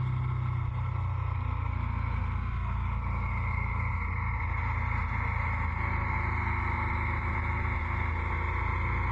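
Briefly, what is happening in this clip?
Motorcycle engine running under way at road speed.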